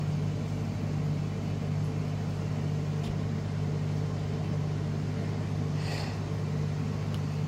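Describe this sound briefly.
Steady low hum of running aquarium equipment, with the even hiss of aeration bubbles, which are noisy in a newly set-up tank. A few faint brief noises come over it.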